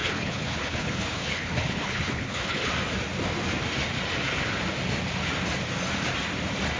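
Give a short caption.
Loaded coal cars of a freight train rolling past: a steady rumble of steel wheels on the rails.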